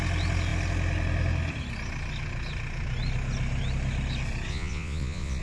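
Backhoe loader's diesel engine running steadily, its note easing down slightly about one and a half seconds in. Faint short high chirps sound above it.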